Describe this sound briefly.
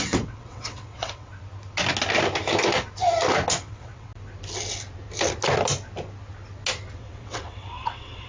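Tape transport of a Panasonic AU-520 MII portable VTR loading tape. A series of clicks and clunks comes first.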